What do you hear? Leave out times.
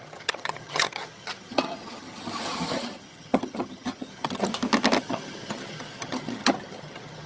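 Irregular clicks and knocks from hands handling a plastic handlebar clamp mount and the camera.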